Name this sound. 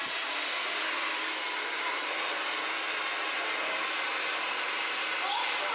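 hair dryer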